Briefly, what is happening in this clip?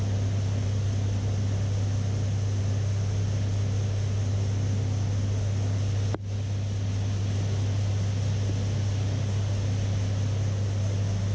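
Keeway KLight 202's single-cylinder carburetted engine running steadily at idle on a dyno while its carburettor is adjusted.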